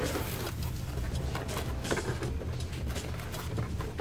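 Cardboard box being handled and its flaps opened, with scattered light rustles and scrapes of cardboard, over a steady low hum.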